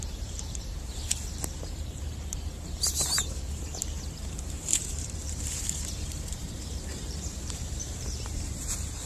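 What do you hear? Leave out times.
Steady background rumble and hiss with scattered faint clicks and a few brief rustling sounds.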